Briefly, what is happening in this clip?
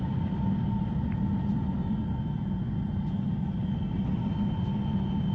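Homemade waste-oil foundry burner running with its blower fan forcing air into the flame: a loud, steady rushing roar with a constant high whine from the fan, the burner holding a fast-swirling flame cyclone.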